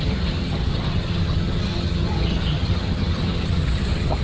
碧雲寺竹林生態池, Hsiao Liouciou Island - In bamboo
In bamboo, Birds singing
Liouciou Township, Pingtung County, Taiwan, 1 November 2014, 14:54